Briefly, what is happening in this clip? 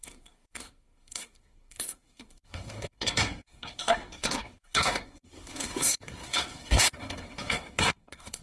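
Kitchen things being handled and set down: a quick, irregular run of clinks, clacks and knocks of dishes and containers on a countertop.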